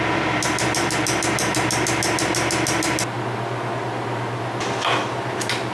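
Chainsaw carburettor solenoid valve (Husqvarna 550XP) clicking rapidly, about six clicks a second over a faint hum for about three seconds, as it is cycled by a diagnostic fuel-valve test. About four and a half seconds in comes one sharp, louder click, then two light clicks.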